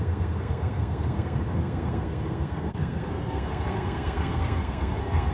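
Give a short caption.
Electric trams at a city stop.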